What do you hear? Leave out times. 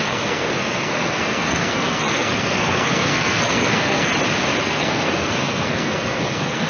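Rough surf breaking and washing up over a pebble beach: a steady, loud rush of water.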